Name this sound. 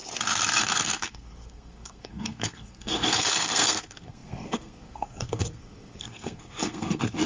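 candy wrapper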